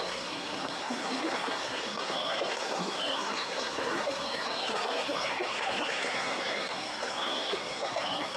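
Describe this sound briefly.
Lake water lapping at the shore, a steady wash with many small splashes and trickles, under scattered short chirps.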